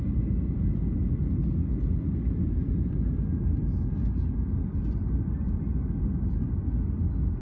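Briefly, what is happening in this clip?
Airliner cabin noise: the steady low rumble of the engines and rushing air, heard from inside the passenger cabin, with a faint steady whine above it.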